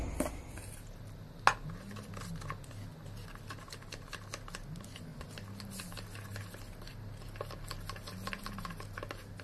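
A spoon stirs a thickening batter of ground chocolate biscuits and milk in a stainless steel bowl, with soft wet scraping and scattered clicks of the spoon against the metal. There is one sharp knock about one and a half seconds in.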